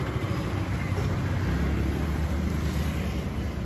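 Low rumble of road traffic, a vehicle engine running close by, swelling for a second or so in the middle.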